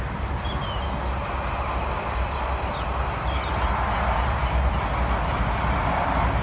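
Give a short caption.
Eurotunnel Krupp diesel locomotives approaching with a test train.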